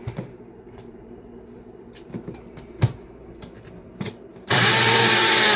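A few light plastic clicks and knocks as the cup is fitted, then about three-quarters of the way in a personal bullet-style blender's motor starts abruptly and runs loud and steady, blending frozen banana pieces.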